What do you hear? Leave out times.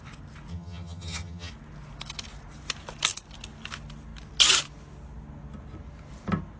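Light metal clicks and clinks of a drill bit being handled and changed.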